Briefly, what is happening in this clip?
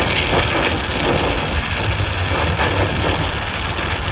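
Welder laying more weld on a steel brace under a truck bed.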